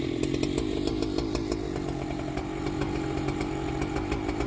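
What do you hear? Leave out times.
Stock Husqvarna 3120XP big two-stroke chainsaw.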